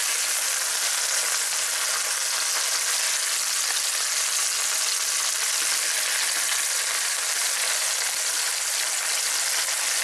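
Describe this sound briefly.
A whole turkey sizzling in a very hot, preheated cast iron Dutch oven, a steady frying hiss.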